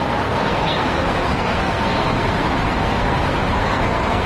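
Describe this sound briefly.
Steady outdoor background noise: a constant hiss and low rumble at an even level, with a few faint, brief high-pitched chirps scattered through it.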